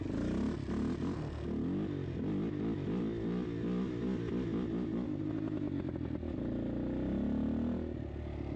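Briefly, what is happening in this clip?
Kawasaki KFX400 quad's single-cylinder four-stroke engine: a few knocks.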